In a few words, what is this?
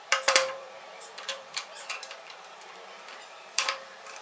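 PVC pipe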